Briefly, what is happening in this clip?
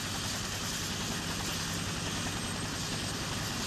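Bell AH-1W Super Cobra attack helicopter starting up. First comes a high turbine whine that slowly rises in pitch.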